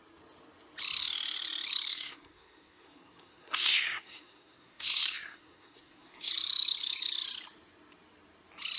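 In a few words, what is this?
baboon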